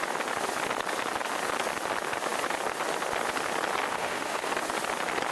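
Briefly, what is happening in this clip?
Steady rush of wind and water aboard a high-speed zodiac boat running flat out, its wake churning and spraying behind the hull, with wind buffeting the microphone.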